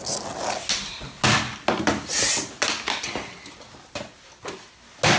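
Partly filled plastic water bottle being flipped and landing with a hard thud on a tiled floor, twice, about four seconds apart, with smaller knocks and handling noise between.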